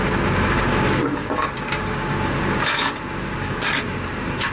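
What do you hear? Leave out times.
International Harvester 350 Utility tractor engine idling steadily.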